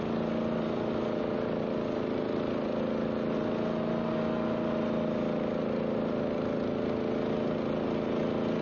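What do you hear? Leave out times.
Honda GX390 single-cylinder engine of a BCS 740 two-wheel tractor running steadily while it drives a flail mower through grass.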